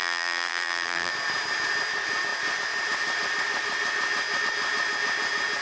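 GX-E-CS2 portable high-pressure air compressor starting up about a second in, its pump running with a rapid, even pulsing over the steady whine of its cooling fans. The bleed valve is open, so the pump is running without building pressure yet.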